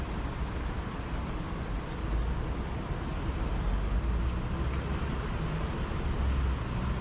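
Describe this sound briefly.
Road traffic going by: a steady low rumble of passing vehicles.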